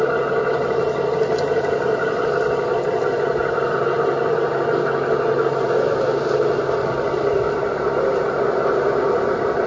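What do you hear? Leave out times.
O gauge model Class 53 diesel locomotive running along the track, a steady engine-like hum with several held tones that grows slowly louder as the train comes closer.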